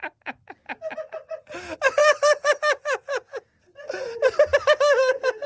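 Men laughing hard and helplessly. Quick breathy pulses at first, then high-pitched bouts of laughter about one and a half seconds in and again about three and a half seconds in, trailing off into a breathy exhale near the end.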